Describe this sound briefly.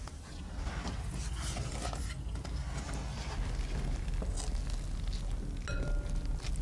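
Soft, faint rustling and patting of raw chicken pieces being pressed and turned in a plate of flour.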